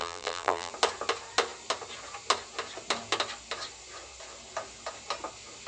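Metal spoon clinking against a glass bowl as batter is stirred quickly, baking soda and baking powder being mixed in. The taps come about three a second, then thin out after about three and a half seconds.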